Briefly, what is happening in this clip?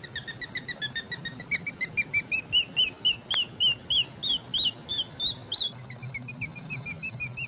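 A leaf whistle held to the lips and blown in imitation of a bird's call: runs of quick, shrill chirps that climb in pitch, broken by short pauses, with a few longer calls that bend up and fall away.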